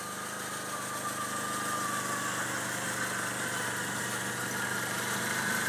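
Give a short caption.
Arctic Cat 700 Diesel ATV's two-cylinder diesel engine running as the quad drives over snow.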